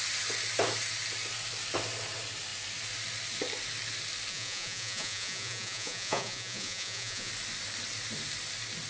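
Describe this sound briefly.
Fish pieces in onion masala sizzling in a wok while a spatula stirs through them, with sharp knocks now and then as the spatula strikes the pan.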